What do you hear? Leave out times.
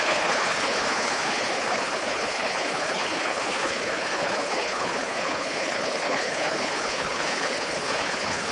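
Steady wash of breaking ocean surf, an unbroken rushing noise that swells a little and never stops.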